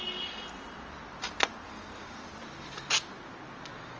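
Two short, sharp clicks about a second and a half apart over steady low background noise.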